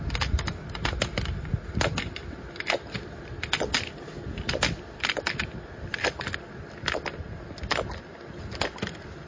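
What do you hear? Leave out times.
Nail polish factory machinery clattering: rapid, irregular clicks and clacks over a low rumble.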